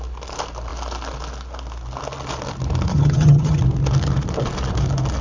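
Plastic squishy packaging crinkling as it is handled, with a low rumble of handling noise growing louder about two and a half seconds in.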